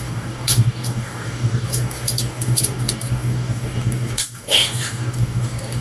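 Hair clips and hair being handled while cat-ear clips are fitted into curly hair: scattered light clicks and rustles, the sharpest click about four seconds in, over a steady low hum.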